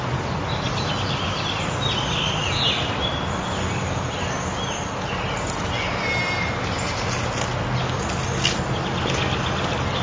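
Songbirds chirping and calling faintly, with short trills and quick down-sweeping notes here and there, over a steady low hum of outdoor background noise.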